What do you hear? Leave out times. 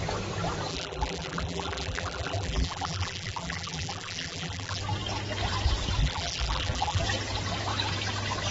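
Small pond fountain spraying water that falls back onto the pond surface: a steady splashing trickle.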